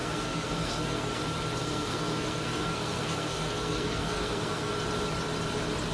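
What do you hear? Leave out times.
Steady running noise of a saltwater reef aquarium's circulation system: water moving through the tank and its sump plumbing over a low, even pump hum.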